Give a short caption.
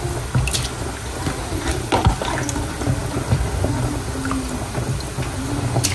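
Pot of rice at the boil, water bubbling faintly, with a few sharp clicks and knocks from kitchen utensils.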